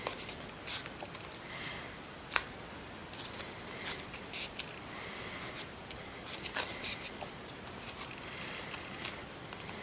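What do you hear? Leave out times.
A 15 cm square of origami paper being folded and creased by hand: soft rustling with sharp crinkles and crease clicks at irregular intervals.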